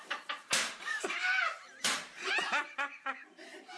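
Two sharp smacks, about a second apart, amid excited men's shouting and laughter.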